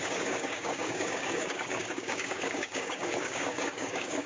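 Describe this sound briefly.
Drum-type chicken plucker running: its motor spins the rubber-fingered base plate while a broiler tumbles against the steel drum, making a loud, steady hum with faint scattered knocks.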